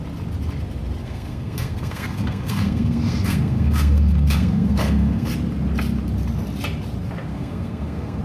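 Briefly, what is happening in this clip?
Torn black construction paper being handled and pressed onto a collage on a tabletop, giving scattered light rustles, taps and clicks.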